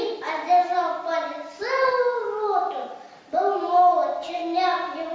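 A boy reciting a poem aloud in Russian, in slow, drawn-out phrases with short pauses between them.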